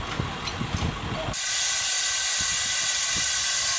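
A low rumble with a few faint clicks, then about a second and a half in an abrupt change to a loud, steady hiss with faint steady tones in it.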